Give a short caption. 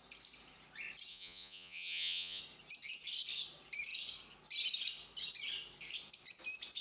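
A flock of caged budgerigars chirping and chattering rapidly and continuously, with a few short lulls.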